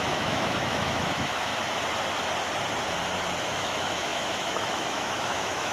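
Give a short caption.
Fast mountain stream rushing over rocks.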